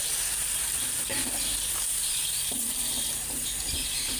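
Pounded cassava leaves sizzling in hot oil in a wok while a metal spatula stirs them, with a few short scrapes of the spatula against the pan.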